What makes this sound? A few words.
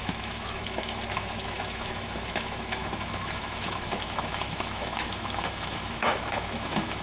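mortar and pestle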